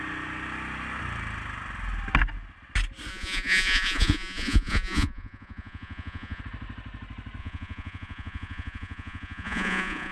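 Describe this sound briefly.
CFMOTO CForce 500S ATV's single-cylinder engine running on a trail ride, its revs rising and falling.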